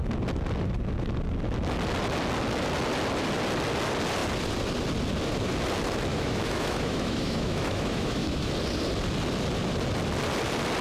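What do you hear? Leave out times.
Freefall wind buffeting a helmet-mounted camera's microphone: a loud, steady rushing roar.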